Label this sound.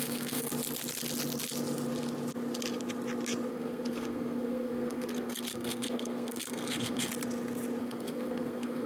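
packaging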